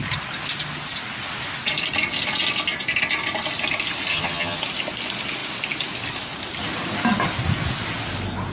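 Soybean oil pours into an aluminium pot, then a slab of pork belly goes into the oil, which crackles and sizzles. A knock comes near the end as the lid goes on, and the sizzle turns muffled.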